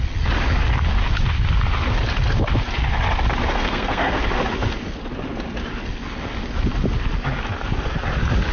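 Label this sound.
mountain bike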